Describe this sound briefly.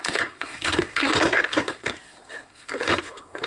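VHS tape and its plastic clamshell case being handled and closed.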